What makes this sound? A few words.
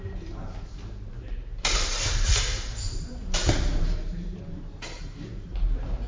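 sword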